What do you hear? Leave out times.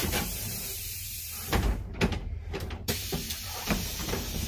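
School bus compressed-air system letting off two loud hisses.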